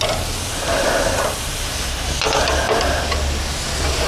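Metal tongs and steel kabob skewers clinking against a gas grill's grate as beef shish kabobs are set down: one click near the start, then a quick run of sharp clacks about two and a half seconds in, over a low sizzle of meat on the hot grate.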